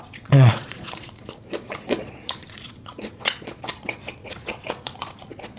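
Close-up chewing and crunching of crispy fried chicken coated in hot sauce, with many small crunches and wet mouth sounds. A brief vocal sound, like a hum or grunt, about half a second in.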